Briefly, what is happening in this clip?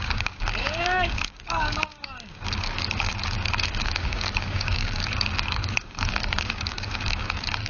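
Steady rush of wind and rain buffeting the camera microphone on a moving motorcycle in heavy rain, briefly cutting out a few times.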